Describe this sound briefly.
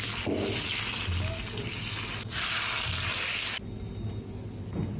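A few sharp knocks.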